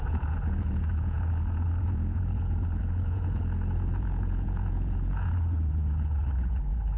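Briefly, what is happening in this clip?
Racing go-kart engine running hard at speed on track, heard from onboard.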